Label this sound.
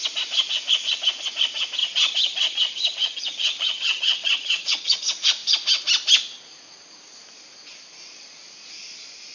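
animal call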